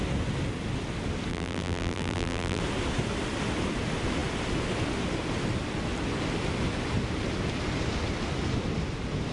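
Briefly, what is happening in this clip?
Kaieteur Falls, a 741-foot single-drop waterfall, rushing at close range: a deep, steady roar of falling water, heaviest in the low end.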